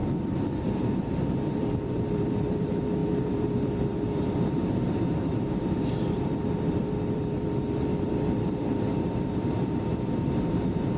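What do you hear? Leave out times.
Cabin noise of an Airbus A320-200 in flight: a steady roar of engines and airflow, with a constant hum and a fainter, higher steady tone running through it.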